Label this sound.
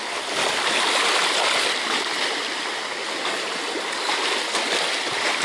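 sea waves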